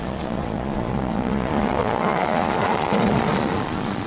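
A bus driving past close by: engine and road noise swelling to a peak about three seconds in, then fading.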